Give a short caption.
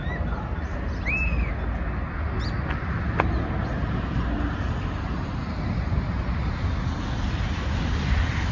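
Outdoor ambience: a steady low rumble of wind on the microphone.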